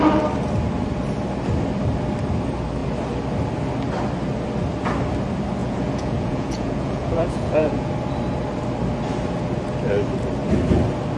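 Café room sound: indistinct background voices over a steady hum. A few short crackles of a paper sandwich wrapper and napkin are handled.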